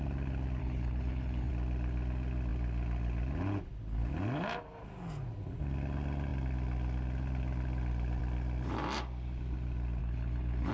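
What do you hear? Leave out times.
BMW M3 E92 V8 engines with modified exhausts idling and being blipped: about ten quick revs that rise sharply and fall back to a steady idle, two of them coming in quick pairs.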